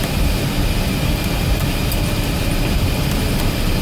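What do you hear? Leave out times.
Airbus A380 cabin noise while taxiing: a steady low rumble from the engines and rolling gear, with a faint steady high whine above it and small irregular swells in level.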